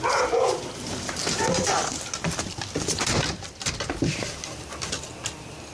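Footsteps and a dog's claws on a wooden deck, with the knocks and clicks of a storm door swinging shut, while a bird calls in the background.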